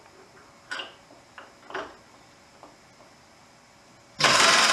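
A few light metal clicks as a tool holder is pushed up into the mill spindle. About four seconds in, a loud burst of over a second as the Aussie ADB-123 power drawbar's pneumatic ratchet runs, screwing the drawbar down into the tool holder to clamp it.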